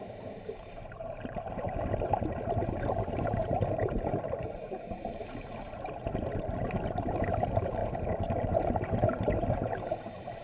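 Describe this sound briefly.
Scuba diver breathing through a regulator underwater.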